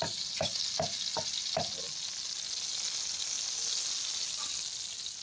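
A wooden pestle pounding in a mortar, about six knocks at two or three a second, stopping after a couple of seconds. Underneath is the steady sizzle of eggplants frying in oil on a flat iron tawa.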